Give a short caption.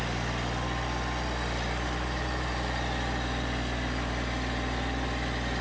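An engine running steadily at an even speed: a low, unchanging drone.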